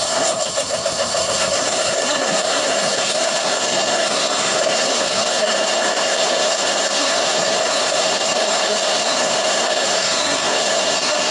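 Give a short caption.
Vertical milling machine spindle running slowly with a 1-inch cutter, its motor whining.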